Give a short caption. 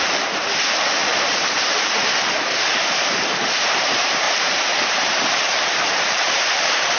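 Water rushing and splashing along the hull of a moving river ferry, a steady loud wash with some wind on the microphone.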